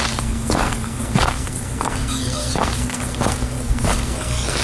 Walking on the grove herb field, São Sebastião da Grama - SP, Brasil - Walking on the grove herb field
Paisagem Sonora:
This soundscape archive is supported by Projeto Café Gato-Mourisco – an eco-activism project host by Associação Embaúba and sponsors by our coffee brand that’s goals offer free biodiversity audiovisual content.
Recorded with a Canon DlSR 5d mark II
We apreciare a lot your visit here. Have fun! Regards